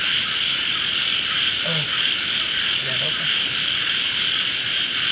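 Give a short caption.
Dense chorus of crickets and other insects: a steady, high, pulsing trill that never breaks, with a few faint low calls scattered through it.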